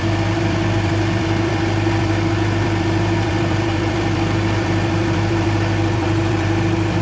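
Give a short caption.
John Deere 4045T four-cylinder turbo diesel engine of a backhoe idling steadily.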